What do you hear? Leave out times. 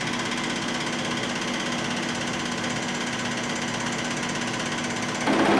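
Reciprocating power hammer (P-Max, Pullmax style) running steadily with its dies chattering at high speed.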